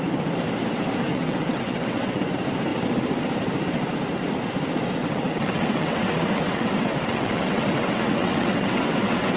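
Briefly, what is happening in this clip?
MV-22B Osprey tiltrotors running on a ship's flight deck with their proprotors turning: a loud, steady din of turboshaft engines and rotor wash.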